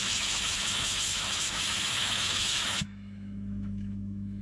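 Compressed-air blow gun hissing as it blows carbon out of the small holes of a MAP sensor, then cutting off abruptly about three seconds in. A steady low hum remains afterwards.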